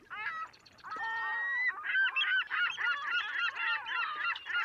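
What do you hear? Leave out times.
A flock of birds calling.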